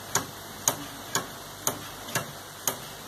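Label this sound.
pendulum clock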